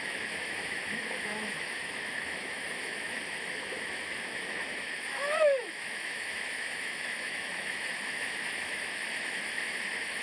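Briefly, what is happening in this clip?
Steady rush of a small waterfall cascading over rocks in a mountain stream.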